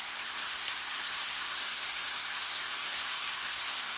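Ground beef sizzling in a cast-iron skillet over a propane burner: a steady high hiss, with one small pop about half a second in.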